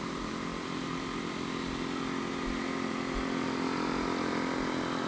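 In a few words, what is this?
vehicle engine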